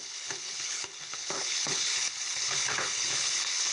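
Shrimp and minced garlic sizzling in a frying pan on maximum heat, with a string of sharp taps and scrapes as the garlic is scraped off a plastic cutting board with a knife and stirred in with a wooden spatula. The sizzle grows louder about halfway through.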